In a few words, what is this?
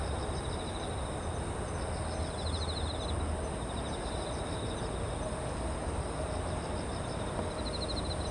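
cricket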